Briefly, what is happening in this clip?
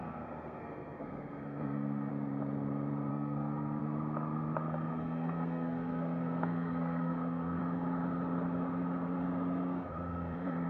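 Yamaha MT-09 SP's inline-three engine running under way on a test ride, heard from the rider's seat.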